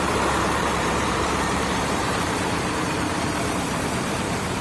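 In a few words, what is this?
tractor engine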